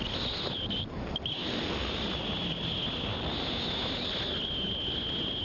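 Wind rushing over the microphone during a tandem parachute descent under an open canopy: a steady, loud rush with a thin high whistle over it that briefly drops out about a second in.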